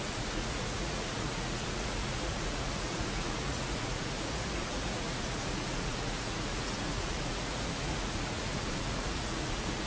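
Steady white noise: an even, unchanging hiss across all pitches.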